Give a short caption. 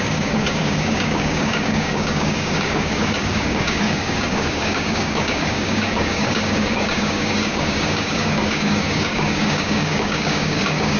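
Envelope-making machine running: a dense, rapid mechanical clatter from its folding and feeding mechanism over the steady low hum of its drive, going on without a break.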